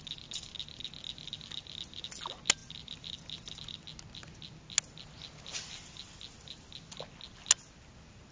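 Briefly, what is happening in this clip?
Fishing reel being cranked steadily to retrieve a crankbait.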